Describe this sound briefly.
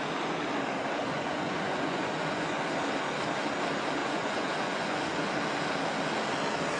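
Handheld gas torch burning with a steady hiss, its flame heating a corroded, seized pedal-cluster shaft to free it.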